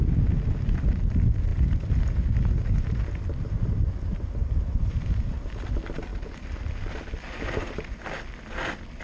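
Wind buffeting the microphone of a camera on a mountain bike rolling downhill, a heavy low rumble that eases off about halfway through. A few short scraping noises come near the end.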